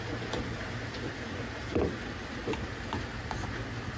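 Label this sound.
spoon scraping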